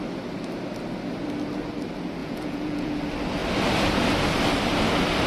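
A Nozomi Shinkansen bullet train running through the station at speed without stopping: a rushing, hissing "shun-shun" noise that swells about three seconds in and stays loud.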